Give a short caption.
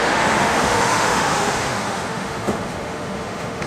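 Road traffic.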